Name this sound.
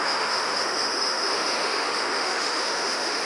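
insects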